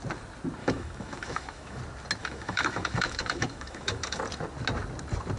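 Irregular light clicks and knocks of a landing net with a hooked fish in it being handled against the side of a small boat, thickest about halfway through, over a steady low rumble.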